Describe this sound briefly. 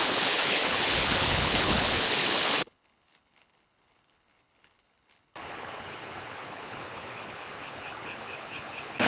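Khun Korn Waterfall, steady rushing water falling onto a rock pool.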